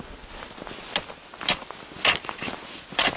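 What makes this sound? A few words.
ice chisel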